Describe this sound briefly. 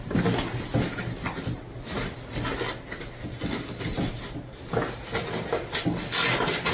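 Handling noise from unpacking a folding aluminium camp table: its fabric carry bag rustling and small knocks and clicks of the metal parts.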